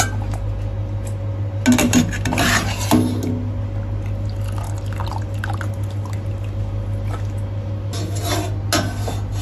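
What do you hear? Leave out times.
Metal skimmer and ladle clinking and scraping against a saucepan as fruit is lifted out of mulled wine.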